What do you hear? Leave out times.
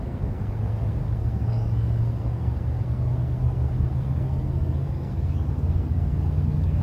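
Small birds chirping now and then over a steady, low engine hum from a distant motor.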